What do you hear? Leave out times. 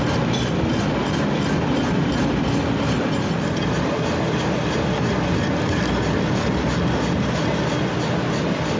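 Metal lathe turning a truck's steel rear axle spindle.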